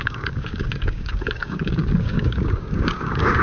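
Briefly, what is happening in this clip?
Sea water sloshing, gurgling and splashing around a camera held at and just below the surface, with dense crackling and knocks of water against the housing.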